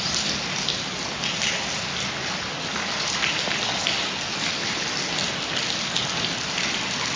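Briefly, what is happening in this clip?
Steady rush of flowing river water with scattered small clicks and crackles.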